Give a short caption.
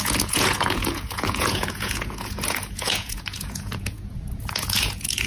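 Slime being kneaded, squeezed and stretched by hand in a glass dish: a continuous run of irregular sticky crackles, pops and squelches as the slime is pulled apart and folded.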